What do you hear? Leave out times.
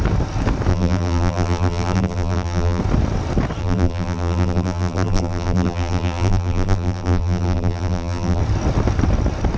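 Wind buffeting the microphone of a bicycle-mounted action camera, with steady tyre and road rumble from a road bike rolling on a wet road. The rumble is low and continuous, with no distinct events.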